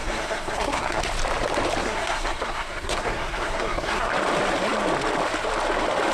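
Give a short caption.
Shallow water splashing and trickling as fishermen wade through it hauling a seine net.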